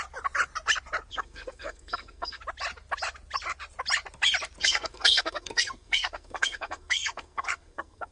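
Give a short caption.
Chukar partridge calling.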